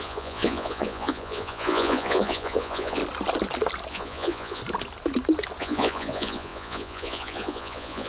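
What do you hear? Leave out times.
Water lapping and splashing in irregular small plops and knocks.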